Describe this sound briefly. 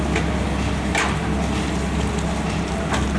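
Tracked excavator's diesel engine running steadily, with a few sharp metallic knocks from the bucket and boom as it digs wet dirt.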